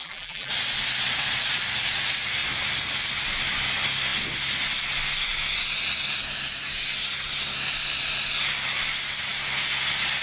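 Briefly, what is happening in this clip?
Compressed-air wand blowing water out of a pavement saw cut to dry it, a continuous loud hiss that rises and falls slightly as the nozzle moves, with a steady low hum beneath.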